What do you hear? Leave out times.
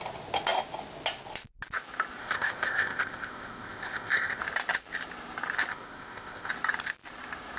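Small scissors snipping through the thin aluminium wall of a soda can along a marked line, giving irregular metallic crinkles and clicks as the can is turned and flexed in the hand.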